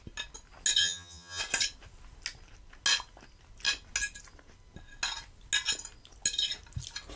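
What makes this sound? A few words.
fork and plate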